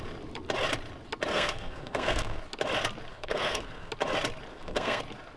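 Small outboard motor being cranked and not yet catching, sputtering in a string of uneven chugs about two a second.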